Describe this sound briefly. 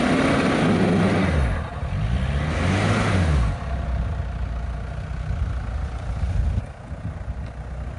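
Jeep Wrangler's engine driving slowly off-road under load.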